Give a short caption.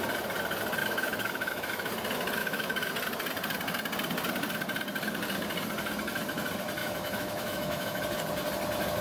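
5-inch gauge Metre Maid 0-6-2 live steam locomotive running on its track under steam, with a fast, steady, rapid beat.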